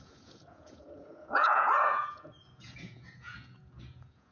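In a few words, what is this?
dog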